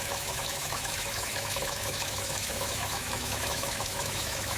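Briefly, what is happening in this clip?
Tabletop rain fountain running: thin streams of water fall from the overhead bar and splash steadily into the water-filled basin below.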